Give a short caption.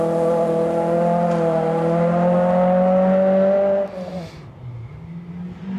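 Rally cars on a gravel special stage driven hard past the spectators, one after another: engines held at high revs, the pitch stepping down and back up with gear changes and lift-offs.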